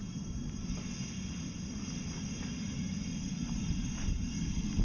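Wind buffeting the microphone: a low, uneven rumble, with a few faint light knocks of tools and plaster shards being shifted.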